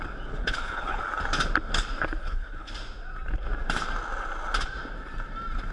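Skateboard wheels rolling over a hard park floor with a steady rushing hum, broken by several sharp clacks and knocks of boards.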